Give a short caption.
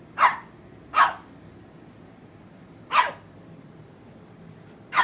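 A dog barking.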